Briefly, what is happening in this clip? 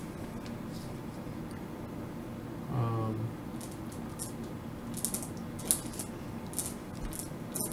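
Light clicks and taps of a USB cable and its plug being handled, scattered irregularly, over a steady low hum.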